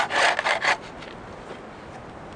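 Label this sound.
bow saw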